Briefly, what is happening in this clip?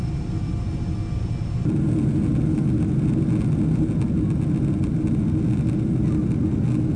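Steady in-flight cabin noise of a Boeing 777-300ER: a low, even rumble of engines and airflow, with a few faint steady whines in the first part.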